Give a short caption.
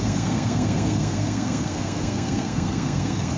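Engine of a ChME3 diesel shunting locomotive running as it hauls freight wagons across a road level crossing, with the wagons rolling past.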